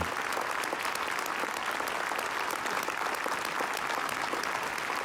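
Concert audience applauding, a dense, steady clapping, as the band's final held chord stops just after it begins.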